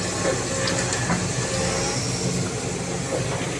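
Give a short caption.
Diesel engine of a Sumitomo hydraulic excavator running steadily under work, together with a loaded dump truck's diesel, with a few short knocks as the machines move soil.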